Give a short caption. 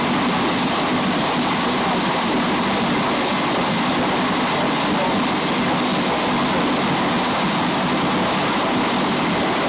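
Wind tunnel running.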